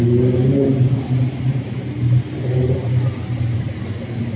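Road traffic: vehicle engines running and accelerating, a steady low rumble.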